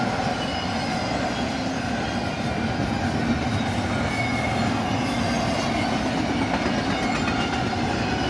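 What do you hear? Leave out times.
Double-stack container well cars of a freight train rolling past: a steady rumble and clatter of steel wheels on the rails, with thin high wheel squeals that waver in pitch.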